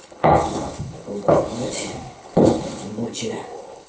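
Three heavy knocks about a second apart as stiff bread dough is kneaded by hand in an enamel basin, the basin clunking on the table with each push, each knock ringing briefly.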